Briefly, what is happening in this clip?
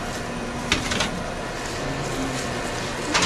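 Work noise behind a sandwich counter: irregular rustles and light clicks from handling food and wrappers over a steady low background hum.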